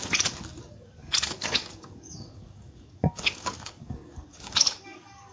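A caged bird fluttering its wings in a round rattan cage, in about six short bursts of rustling flaps.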